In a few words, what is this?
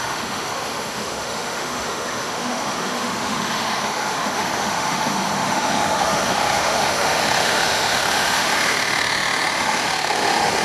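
model railbus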